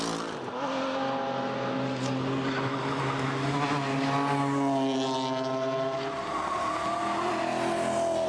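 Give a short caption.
Several race cars passing one after another through a corner, their engine notes overlapping and sliding up and down in pitch as they brake, shift and accelerate away.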